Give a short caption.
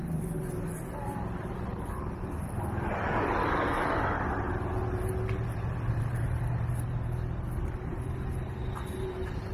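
Street traffic ambience: a steady low rumble of passing cars.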